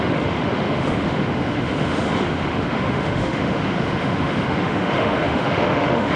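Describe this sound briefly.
Tugboat's diesel engine running steadily, heard as a continuous even noise with no distinct beat, over water and light wind.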